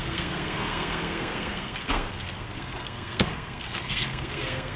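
Two sharp knocks of a cleaver, about two seconds in and again about three and a half seconds in, the second as the cleaver meets the plastic cutting board, over a steady rumble of market background noise with faint voices. Near the end a plastic bag crinkles.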